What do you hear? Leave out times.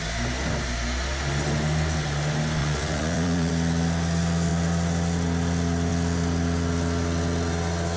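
Vacuum motor of a plate seeder running steadily with a hum and a rushing hiss.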